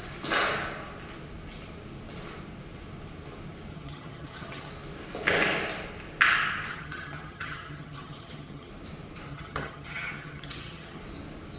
Glauzig Factory Ruin
Glauzig, factory, ruin, salt, sugar, tobacco, DDR, Background Listening Post